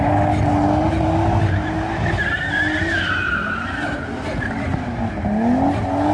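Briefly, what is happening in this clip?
RB-swapped Nissan S14's straight-six engine revving up and down hard while the car drifts, its tyres squealing.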